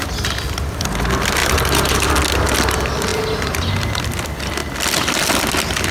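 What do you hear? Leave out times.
Soft scattered clicks and crackles over a low steady hum, growing denser later on as a cat crunches dry kibble.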